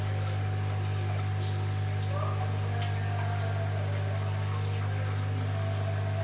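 Aquarium filter running: a steady low hum with water trickling and dripping.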